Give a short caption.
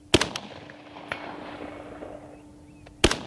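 Steyr AUG rifle firing 5.56 mm rounds one shot at a time.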